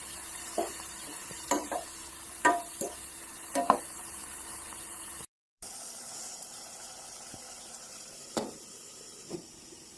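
Chicken liver, onion and garlic sizzling in hot oil in a pan, with a spatula scraping and knocking against the pan about once a second. After a short break the sizzle goes on more quietly, with two more knocks.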